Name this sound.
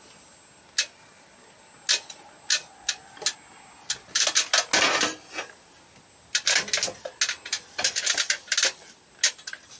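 hand tools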